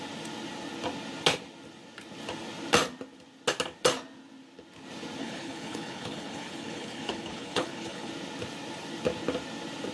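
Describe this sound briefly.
Bread dough being kneaded by hand in a stainless steel bowl, with scattered knocks and clicks of hands and bowl, over a steady mechanical hum.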